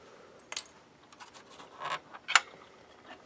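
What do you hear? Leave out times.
Irregular plastic clicks, taps and light rattles as a GM truck instrument cluster is handled on a steel bench and its gauge needles are pulled and pried off their shafts.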